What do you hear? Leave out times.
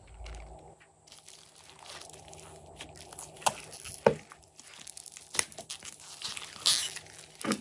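Hands squishing, pressing and stretching glossy slime with foam beads in it: sticky crackles, tearing sounds and squelches, broken by sharp snapping clicks.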